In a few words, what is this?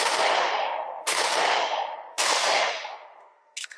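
pistol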